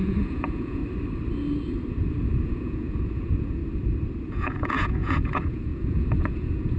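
Airflow buffeting the microphone during a tandem paraglider flight: a steady low rumble of wind noise. A quick cluster of sharp clicks comes about four and a half seconds in.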